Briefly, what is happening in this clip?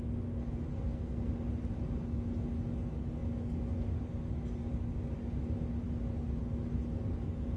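Cabin noise of an Airbus A319 climbing after takeoff, heard from a window seat beside the engine: a steady jet-engine drone and airflow rush with a steady low hum.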